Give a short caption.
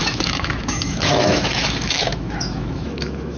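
Crisp wafer-filled chocolate bar (Cadbury Dairy Milk Crispello) being bitten and chewed close to the microphone.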